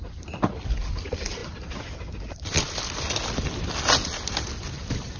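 Rustling and crunching in dry forest leaf litter, with a few sharp crunches, the loudest about four seconds in.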